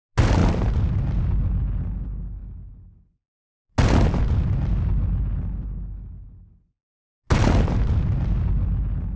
Sound effects > Natural elements and explosions
custom heavy explosive crunchy impact sound 10082025
custom_heavy_explosive_crunchy_impact_sound inspired by the fate stay night sound redesign videoes.
bang, destruction, explode, fate, noise, rock